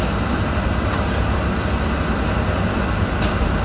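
R68A subway car running with a steady low rumble of motors and wheels, heard from inside the rear cab as the train pulls out of a station.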